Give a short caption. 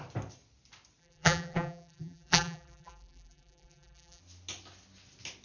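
Hazelnuts being cracked one at a time in a wooden nutcracker box.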